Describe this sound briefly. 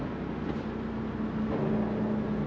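Ford Shelby GT350's V8 pulling hard through the gears, its pitch rising several times.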